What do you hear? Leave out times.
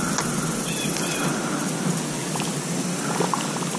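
Fishing reel being cranked through a lure retrieve, a steady whirring.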